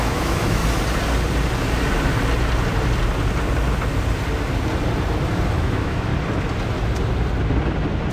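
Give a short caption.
Automatic tunnel car wash heard from inside the car's cabin: water spray and foam beating on the windshield and roof, with cloth brushes rubbing over the glass, a steady dense wash of noise with a heavy low rumble.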